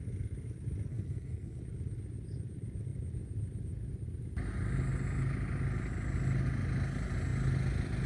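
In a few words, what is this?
engine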